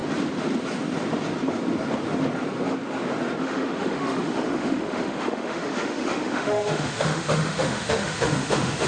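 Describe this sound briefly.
Passenger train running at speed, wheels clattering over the rail joints, heard close up from an open carriage window.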